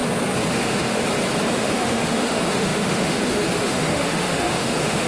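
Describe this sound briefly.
1925 Gardner 4T5 four-cylinder oil engine running steadily at an even speed.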